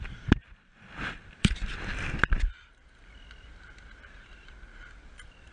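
Handling noise on the camera: irregular knocks and rubbing that stop abruptly a little under three seconds in. After that a steady low rush of surf and wind carries on.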